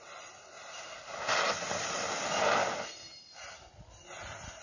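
Matchstick heads flaring up one after another along a domino-style chain, a fizzing hiss that swells for about a second and a half, loudest a little before the middle, then dies down. No firecracker explodes.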